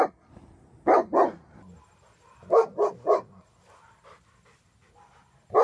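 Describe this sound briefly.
Young German Shepherd barking reactively in rapid bursts of three or four.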